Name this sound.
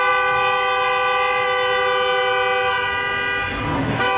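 car horn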